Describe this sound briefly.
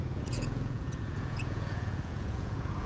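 Motorbike engine running steadily, a low hum with road and traffic noise.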